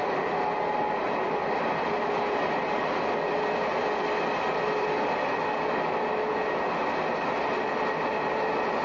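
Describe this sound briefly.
Shin-Keisei 200-series electric train with nose-suspended (tsurikake) traction motors running, heard from the cab: the motor and gear whine rises slowly and steadily in pitch as the train gathers speed, over constant wheel-on-rail running noise.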